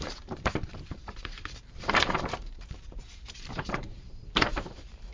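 A folded paper album poster being opened out by hand: paper rustling and crackling, with louder crinkles about two seconds in and again near the end.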